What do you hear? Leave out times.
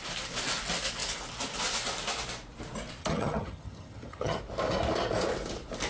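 Dishes, pots and cutlery clattering and knocking as they are handled on a kitchen counter, with a spoon scraping in a bowl.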